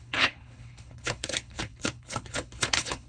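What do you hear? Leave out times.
A deck of tarot cards being shuffled by hand.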